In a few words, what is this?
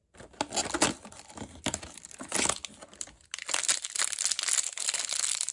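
plastic bag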